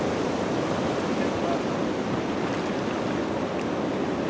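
Fast-flowing river current rushing steadily, an even, unbroken water noise.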